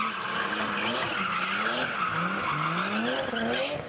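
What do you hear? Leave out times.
Car doing burnouts and donuts: the engine revs rise and fall over and over while the spinning tyres squeal without a break.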